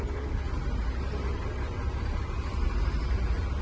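Truck engine running, heard from inside the cab as a steady low rumble.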